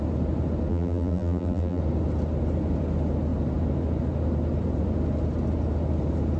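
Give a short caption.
Steady cabin noise of a Boeing 737-700 in the climb: a constant low drone from the CFM56-7B turbofans and the airflow, heard inside the passenger cabin.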